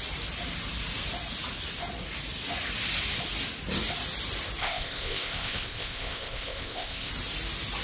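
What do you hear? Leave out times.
A pig grunting softly while it eats at its trough, over a steady high hiss.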